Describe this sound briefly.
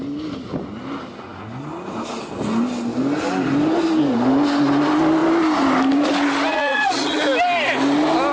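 Nissan GT-R's engine revving hard while drifting on snow, the revs rising and falling with the throttle and getting louder as the car passes close, over the hiss of spinning tyres throwing up snow.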